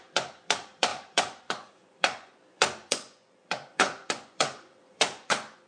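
Hand drumming: sharp, separate hits on a hard surface in an uneven rhythm, about two to three a second.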